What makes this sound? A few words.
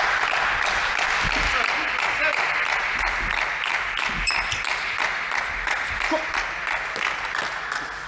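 clapping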